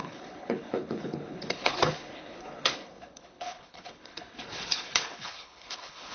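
Hot-wire-cut pieces of foam board insulation being handled and pulled apart, the foam rubbing and scraping, with several sharp clicks and knocks.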